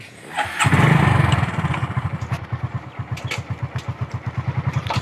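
Motorcycle engine catching about a second in, then idling with an even, fast putter, with a few sharp clicks over it.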